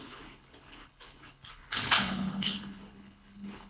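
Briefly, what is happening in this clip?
Hollow pani puri shells being cracked and dipped into bowls of rasam: scattered crisp clicks and small splashes and drips.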